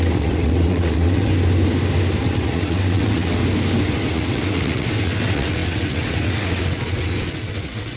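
SRT GEK-class diesel-electric locomotive 4007 passing with a deep engine drone that fades as the coaches roll by. From about halfway, a high steady metallic squeal sets in as the train brakes to a stop.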